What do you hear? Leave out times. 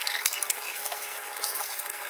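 Water running and trickling steadily, as from a garden hose or the pond's water, with scattered small high ticks and chirps over it.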